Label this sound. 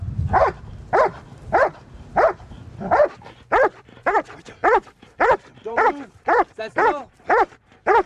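dog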